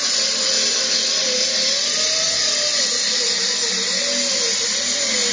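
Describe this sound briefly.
Air-powered sander with a 36-grit disc grinding old paint and body filler off a car's steel door panel down to bare metal, with a steady high hiss.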